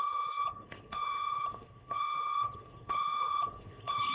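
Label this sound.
level crossing alarm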